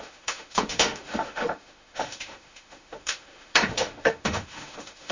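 Hammer blows on a wooden pallet: about a dozen sharp knocks at an irregular pace, loosening boards to take the pallet apart.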